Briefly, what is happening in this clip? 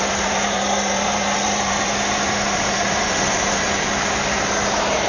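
Pressure washer running with the trigger held, spraying through a foam cannon: a loud, steady hiss of foam spray over a constant hum from the machine.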